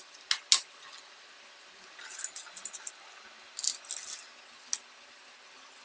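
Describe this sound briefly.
Plastic display bezel of a Dell Latitude E6410 being pried off the screen assembly by hand: many irregular sharp clicks and snaps as its clips let go, with handling taps on the panel and frame.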